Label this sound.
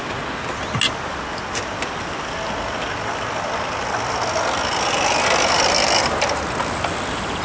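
vehicle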